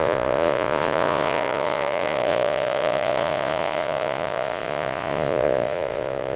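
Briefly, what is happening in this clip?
Lamborghini Aventador's V12 engine under hard acceleration as the car pulls away.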